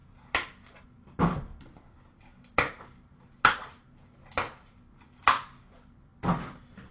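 Eight sharp clicks and snaps, roughly one a second, from trading cards and their packaging being handled at a tabletop.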